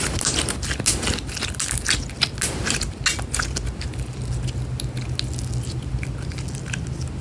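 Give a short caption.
Plastic wrapping crinkling and crackling as it is handled and snipped open with scissors, in irregular bursts of sharp crackles and clicks with quiet gaps between.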